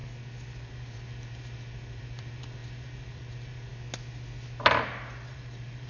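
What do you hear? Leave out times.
Steady low electrical hum.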